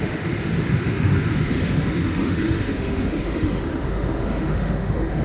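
Fire engine's diesel engine running steadily beside its pump panel, a loud, even rumble with hiss.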